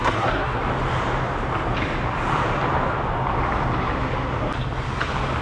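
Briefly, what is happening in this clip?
Ice hockey skates scraping and carving on rink ice over a steady low hum, with a few sharp clacks of sticks or puck.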